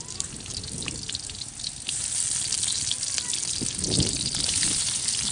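Food frying in a little oil in a wok over a wood fire: a sizzle that starts suddenly about two seconds in and then goes on steadily.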